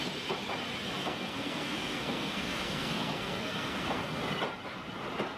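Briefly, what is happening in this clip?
Railway passenger coaches rolling past close by.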